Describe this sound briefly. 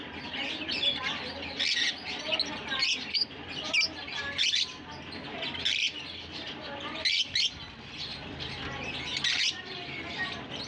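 A flock of caged lovebirds, masked and Fischer's, chattering without pause. A dense mix of chirps and shrill squawks runs throughout.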